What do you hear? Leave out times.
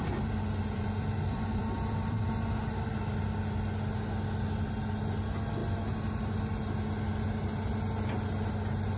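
Heavy diesel engines of a Hitachi crawler excavator and a dump truck running steadily.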